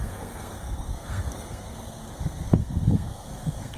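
Wind rumbling on the microphone, with a few soft low thumps about three seconds in.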